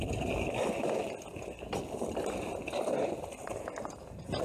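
Mountain bike being ridden over a wet, muddy trail: tyres sloshing through mud and water, with the bike knocking and rattling over the ground.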